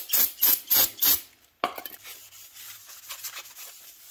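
Degreaser being sprayed onto a new clutch pressure plate in about five quick squirts, then a sharp knock, followed by a rag rubbing over the plate's surface to wipe it clean.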